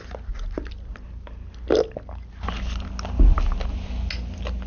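Close-miked bubble tea being sucked up through a wide straw with its tapioca pearls, then the pearls chewed with wet clicking mouth sounds. A low thump comes about three seconds in.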